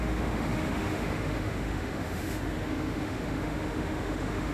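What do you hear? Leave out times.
Car driving slowly.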